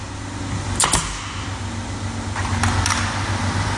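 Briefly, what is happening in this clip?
Work noises from a camper-van fit-out: knocks and clatter of parts being handled, and a pneumatic brad nailer with an air hose firing.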